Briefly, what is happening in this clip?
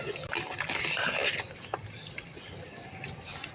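A metal ladle stirring a large pot of boiling beef trotter broth.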